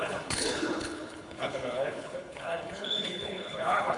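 Indistinct voices of a group of people talking in a sports hall, with a sharp click about half a second in and a thin, steady high tone lasting about a second near the end.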